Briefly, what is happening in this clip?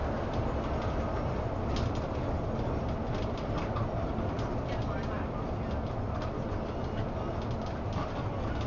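City bus interior while driving: steady engine and road noise.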